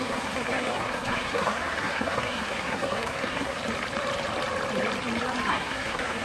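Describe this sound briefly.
Steady trickle of running water, with faint voices in the background.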